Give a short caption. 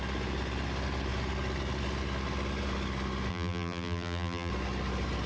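Sonalika DI 750 III tractor's diesel engine running steadily under heavy load, dragging two disc harrows through loose soil. The engine note holds an even, low pitch throughout, working hard enough to pour out black smoke.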